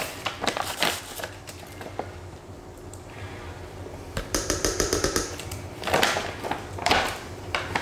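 Protein powder being scooped from its tub into a blender jar: a plastic scoop scraping through the powder, with clicks and taps, a quick rattle of clicks about four and a half seconds in, and rougher scraping near the end.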